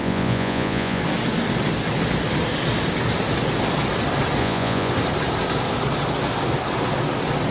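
Tinplate O gauge model trains running on metal track: a steady rumble of wheels on rails and the electric locomotive's motor as a Buco locomotive and its cars pass by.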